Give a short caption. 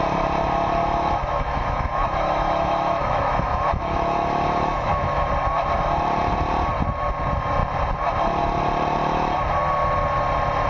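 1991 Suzuki GS400E's air-cooled 400 cc parallel-twin engine, fitted with a one-off silencer, running loud and steady while the bike rides. Its pitch rises and drops back several times as the throttle is opened and closed.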